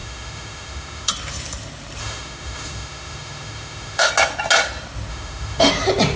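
A utensil knocking and scraping against a metal wok as whole shrimp are stirred in it. There is a single clink early on, then three loud sharp clinks a little over three and a half seconds in, and a scrape about a second later.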